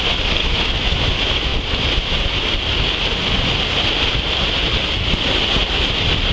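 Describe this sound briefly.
Steady rushing of water churned up in a moving boat's wake, with a low rumble underneath.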